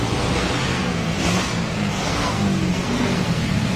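Several small mini-bike engines revving as they race, the pitch wavering up and down and climbing in the middle, echoing inside a large covered arena.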